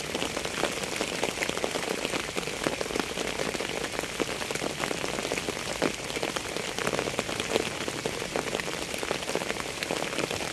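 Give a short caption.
Steady rain: an even hiss dotted with the ticks of single drops.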